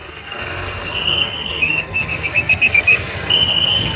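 A high-pitched whistle: a long steady note, then a fast fluttering run of about seven short pips, then another long note near the end, over a low steady rumble.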